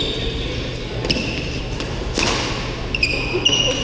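Athletic shoes squeaking on a badminton court floor: several short, high chirps, with one sharp smack about two seconds in.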